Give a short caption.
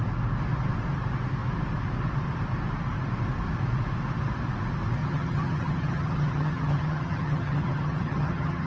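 Steady road noise inside a car's cabin while driving at speed through a road tunnel: a low tyre and engine drone that holds even throughout.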